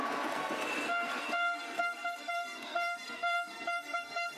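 A red plastic hand-held fan horn tooted again and again in a rhythm, about a dozen blasts of one steady pitch, the first one longest, over a crowd cheering.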